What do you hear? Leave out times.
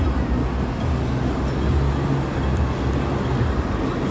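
City street traffic noise: a vehicle engine running with a steady low hum over the general sound of passing traffic.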